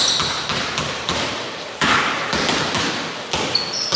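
Basketballs bouncing on a hardwood court, a string of irregular thuds that ring on in an echoing sports hall, with short high sneaker squeaks right at the start and again near the end.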